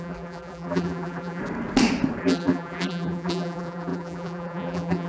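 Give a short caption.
Bare feet stamping and thudding on a stage floor in dance footwork: scattered soft taps.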